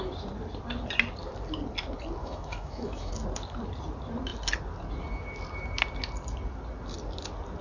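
Close-up chewing of steamed prawns, with scattered small clicks and crackles of prawn shells being pulled apart by hand.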